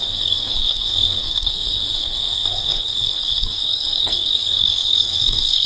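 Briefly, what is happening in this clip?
Crickets chirping in a steady, high chorus, with an uneven low rumble underneath and a few faint scattered clicks.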